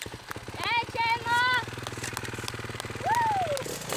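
Dirt bike engine running steadily, its firing pulses heard throughout, while a person's voice calls out twice over it.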